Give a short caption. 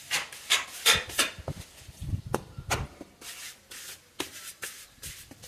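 Mason's trowel scraping and pressing wet cement plaster at the base of a wall, in irregular short scrapes and light taps.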